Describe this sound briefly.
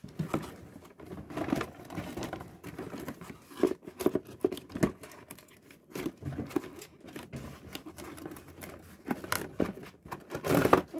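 Cardboard box being opened by hand: irregular scraping, tapping and crinkling of cardboard flaps and an inner box sliding out.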